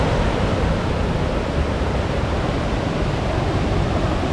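Steady rushing of a fast mountain creek running white over rocks, heard close by.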